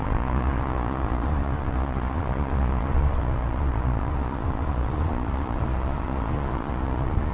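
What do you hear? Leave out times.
Street traffic heard from a moving bicycle: a car pulls away through the junction.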